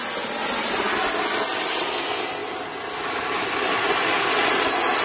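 Ground firework fountain spewing a tall column of sparks, giving a loud, steady, jet-like hissing rush that dips slightly about halfway through.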